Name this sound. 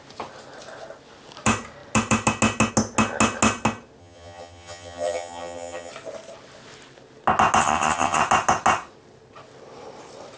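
cake tin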